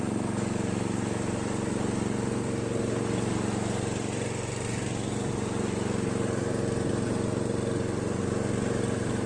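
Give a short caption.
Riding mower's small gasoline engine running steadily at an even speed.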